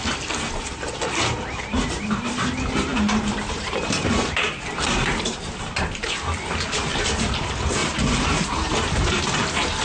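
Calves drinking milk from steel buckets hung on their pen gates, with scattered knocks and clanks of metal.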